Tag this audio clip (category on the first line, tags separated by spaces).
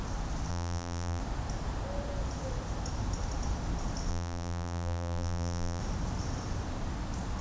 Soundscapes > Nature
Dendrophone natural-soundscape soundscape alice-holt-forest phenological-recording sound-installation artistic-intervention weather-data field-recording data-to-sound nature raspberry-pi modified-soundscape